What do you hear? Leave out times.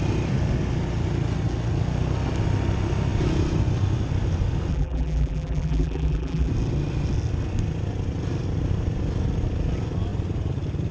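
Honda sport quad's engine heard from on board, revving up and down as it is ridden around a dirt track.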